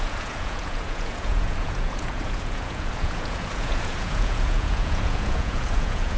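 Unsteady low rumble of wind buffeting the microphone over a steady hiss of water from the bow wave of a small container ship passing close by.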